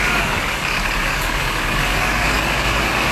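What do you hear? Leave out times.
Road traffic on a wet street: motorcycle and car engines running, with the hiss of tyres on the wet road.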